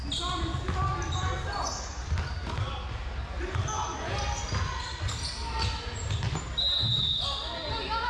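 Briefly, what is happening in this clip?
Basketball being dribbled on a hardwood gym floor, with scattered shouts and chatter from players and spectators, echoing in a large hall.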